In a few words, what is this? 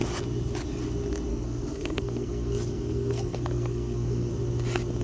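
hum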